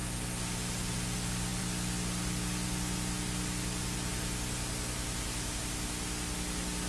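Steady hiss with a low, even electrical hum underneath: the background noise of an old analogue videotape soundtrack.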